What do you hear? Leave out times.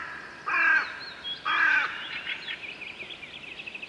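Eurasian magpie chattering.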